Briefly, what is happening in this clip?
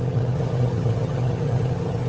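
Steady low mechanical hum with a fixed higher tone above it, unchanging in level and pitch.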